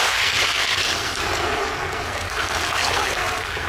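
Small sea waves washing in over a beach of shells and pebbles and draining back. The loudest wash comes at the start and fades within about a second, and a weaker one follows near the middle.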